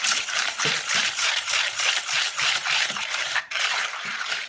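Wire whisk beating egg yolks and sugar in a metal pot, a quick, even run of scraping and clattering strokes, several a second, that stops near the end.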